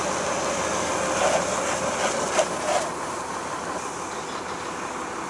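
A fire hose spraying water into a burning car's engine compartment, a steady rushing hiss over a constant mechanical drone. A few brief louder sounds come between about one and two and a half seconds in.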